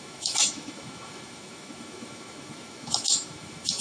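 Computer mouse button clicking a few times, faint and sharp, the clicks coming in close pairs about half a second in and again near the end, as points are picked for lines in a CAD drawing.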